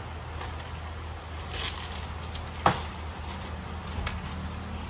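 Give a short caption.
Paper and cellophane rustling and string handled as hands tie the wrapping around a homemade firework.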